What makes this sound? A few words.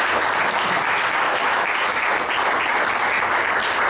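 applause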